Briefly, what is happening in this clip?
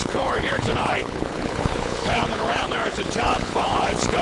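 Dirt late model race cars running laps on a dirt oval, their V8 engines blending into one dense noise. The sound track drops out briefly several times.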